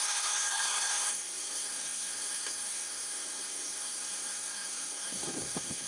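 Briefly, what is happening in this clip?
Belt grinder switched on and running steadily.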